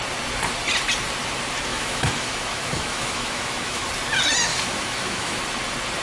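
A domestic cat gives one short, high, wavering meow a little past the middle. Before it comes a single sharp thump, the loudest sound, with a few lighter knocks around it.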